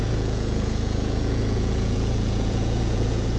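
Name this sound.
ATV engine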